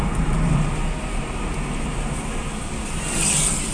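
Car running along a town street heard from inside the cabin: a steady low rumble of engine and tyre noise, with a brief high hiss near the end.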